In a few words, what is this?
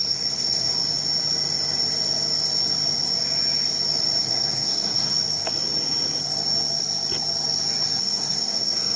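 insect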